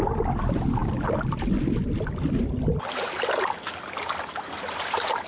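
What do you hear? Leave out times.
Muffled underwater water noise as a giant otter swims.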